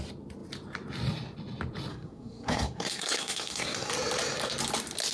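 Crinkling plastic wrapping on a small alcohol ink bottle being handled: a few light crackles at first, then dense crinkling from about two and a half seconds in.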